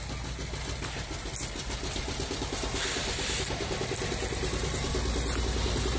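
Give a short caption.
A two-wheel power tiller's diesel engine runs with a fast, even chug while pulling a loaded trolley, growing steadily louder as it approaches.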